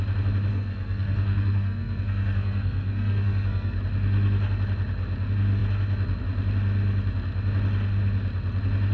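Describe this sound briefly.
Model boat's motor and drive running steadily, a strong low hum picked up through the hull by the deck-mounted camera.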